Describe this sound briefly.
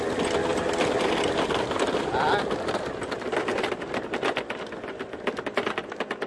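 Small motor vehicle engine running steadily with a rattle.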